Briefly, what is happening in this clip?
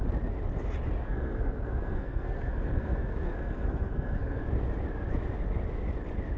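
Motorcycle engine running steadily while cruising along a road, with a continuous rush of wind and road noise on the microphone.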